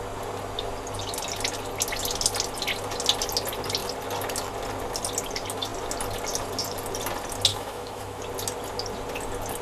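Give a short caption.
Gutting and rinsing a saury: sharp knife clicks and scraping on a plastic cutting board.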